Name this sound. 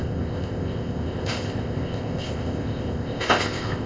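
microwave oven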